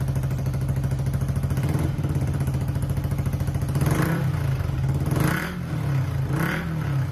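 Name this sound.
motorcycle engine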